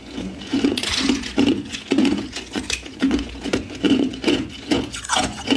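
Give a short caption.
Hard ice cubes being crunched and chewed close to the microphone: dense runs of cracks and crackles in clusters, with short pauses between bites.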